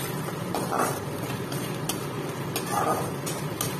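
Thick flat-bean paste sizzling in a metal kadai while a metal spatula stirs it, scraping and clicking against the pan every second or so. The paste is being fried to dry out its water.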